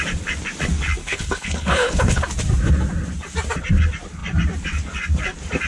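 Chickens and ducks calling as they feed, many short clucks and one longer call that falls in pitch about two seconds in, over a low rumble.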